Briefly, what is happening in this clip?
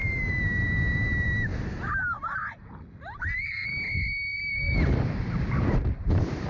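Two girls screaming on a slingshot ride as it flings them upward.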